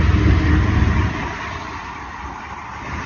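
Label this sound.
freight train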